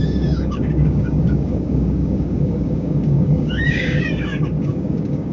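Airbus A319 cabin noise in the climb: a steady low rumble of engines and airflow heard from inside the cabin. Two brief high voice sounds come through it, near the start and about three and a half seconds in.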